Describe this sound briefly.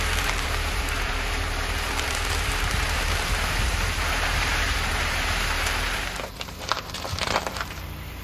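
Car tyres rolling over a gravel and dirt road: a steady crunching of loose stones under the tyres, with a low engine rumble.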